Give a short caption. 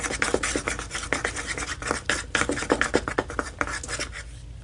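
A stick stirring glue and shaving cream in a bowl.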